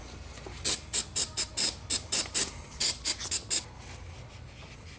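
Shop rag scrubbing the dirt bike's countershaft and the engine case around it, cleaning off grime: a quick run of about a dozen short scrubbing strokes, roughly four a second, starting about a second in and stopping near four seconds.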